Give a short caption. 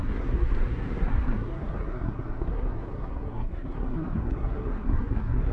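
Wind rushing over an action camera's microphone during paraglider flight: a steady, loud rumbling noise.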